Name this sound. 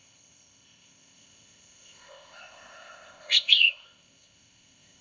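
bulbul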